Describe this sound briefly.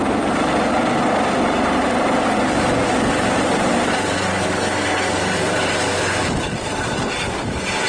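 Rescue helicopter hovering low overhead: steady noise from its rotor and turbine engines, which shifts in level abruptly a few times.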